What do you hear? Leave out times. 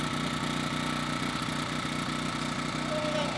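A vehicle engine idling steadily under scattered voices.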